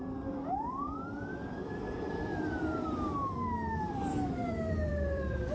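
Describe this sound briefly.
Siren on a GMC TopKick fire-and-rescue truck wailing as the truck drives up. Its pitch sweeps up quickly, holds.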